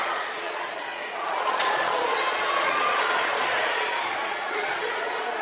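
Gym sound during a basketball game: a basketball bouncing on the hardwood court over the steady murmur of the crowd in the stands.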